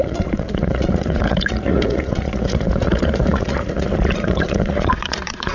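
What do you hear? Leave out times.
Underwater water noise and gurgling, heard on a camera beneath the surface, with many scattered sharp clicks and crackles throughout.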